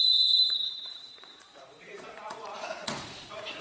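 Referee's whistle blown once, a sharp high blast at the start that fades out over a couple of seconds in the hall's echo, followed about three seconds in by a basketball bouncing on the hardwood gym floor.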